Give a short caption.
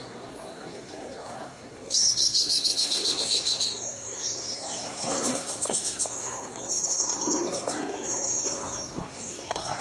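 Birds calling.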